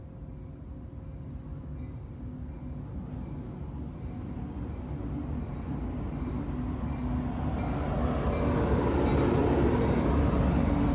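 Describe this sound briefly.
A Canadian National freight train's two diesel locomotives approach and pass at close range.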